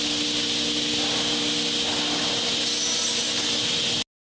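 Balestrini Viva 5-axis CNC drilling and mortising machine running: a steady hum from its spindle motors under a loud hiss. The sound cuts off abruptly near the end.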